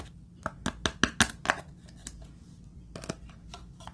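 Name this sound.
eyeshadow scraping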